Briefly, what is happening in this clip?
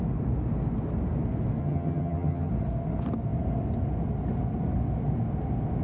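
Hokuriku Shinkansen train heard from inside the passenger cabin as it pulls out of the station and gathers speed: a steady running rumble with a motor whine that climbs slowly in pitch as the train accelerates.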